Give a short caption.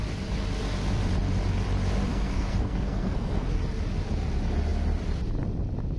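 Heavy wind rumble on the microphone over the hiss of car tyres on a wet road.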